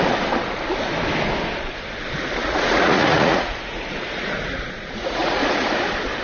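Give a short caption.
Sea waves breaking and washing onto the shore.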